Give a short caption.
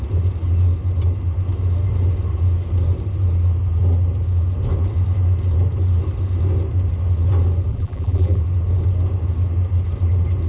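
Steady low rumble of a vehicle in motion, with road noise and no pauses.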